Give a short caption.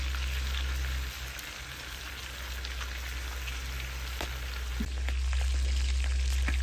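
Meat frying and sizzling steadily in a cauldron over a wood fire, with a few sharp clicks along the way.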